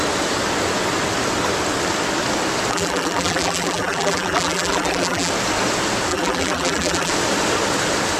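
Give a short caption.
The Seti River rushing steadily, an even wash of water noise.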